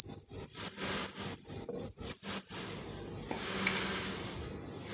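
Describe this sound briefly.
Black field crickets chirping.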